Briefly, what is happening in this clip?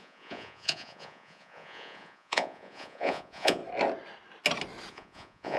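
Hands working the brake master cylinder lid and its rubber seal: irregular rubbing and scraping with a few sharp knocks.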